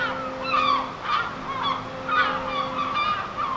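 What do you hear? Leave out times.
A flock of birds calling over one another, a steady stream of short, downward-bending honking calls. A faint low steady hum runs underneath.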